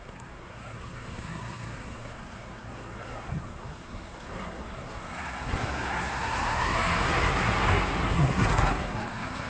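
Road traffic: a state transport bus drives past close by, its engine rumble and tyre noise swelling to a peak about seven and a half to eight and a half seconds in and then fading, with motorcycles nearby. A brief knock a little under three and a half seconds in.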